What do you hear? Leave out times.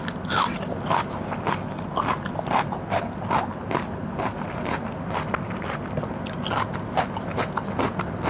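Close-miked eating sounds of fish curry and basmati rice eaten by hand: wet chewing and mouth clicks, with fingers squishing rice and curry on the plate.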